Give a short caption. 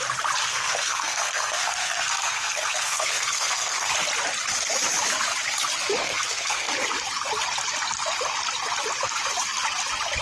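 Small spring-run woodland creek trickling steadily over its bed.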